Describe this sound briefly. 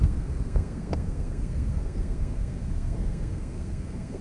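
Wind buffeting the camera microphone, a low gusty rumble that swells and fades.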